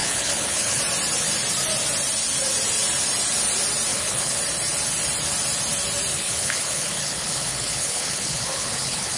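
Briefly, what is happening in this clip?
Power cable production line machines running steadily.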